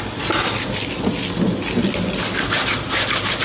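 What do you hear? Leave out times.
Latex-gloved hands rolling and pressing minced-beef kofta mixture between the palms.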